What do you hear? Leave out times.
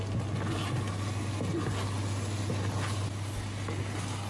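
Vegetables and sliced sausage sizzling in a frying pan, stirred with a wooden spatula that scrapes and taps the pan, over a steady low hum.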